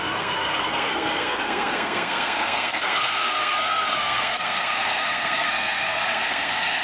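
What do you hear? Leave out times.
Tatra 813 8x8 truck's engine running under load off-road, with a high whine over the engine noise that slowly rises and falls in pitch.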